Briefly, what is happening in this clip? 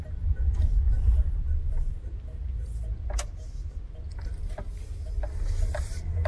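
Low road and engine rumble of a moving vehicle heard from inside the cab.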